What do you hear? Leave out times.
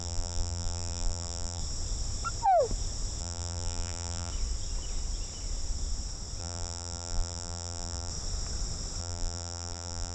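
Steady high-pitched chorus of insects singing in a marsh, with a low rumble underneath.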